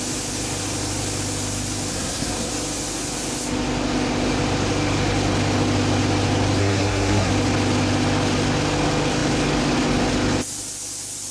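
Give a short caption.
Compressed-air paint spray gun hissing steadily as paint is sprayed onto a car body, over a steady low hum.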